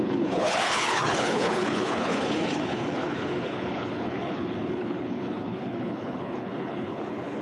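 An IAI Kfir fighter jet's single turbojet engine roaring on a low pass overhead. The roar comes in sharply about half a second in, is loudest for the next two seconds, then slowly fades as the jet flies away.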